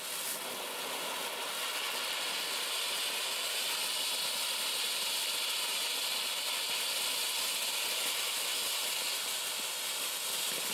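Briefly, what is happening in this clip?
Firework fountains burning.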